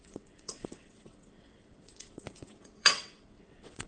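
A metal fork clinking and scraping against a stainless steel bowl while mixing ground chicken, in light scattered ticks, with one louder ringing clink about three seconds in.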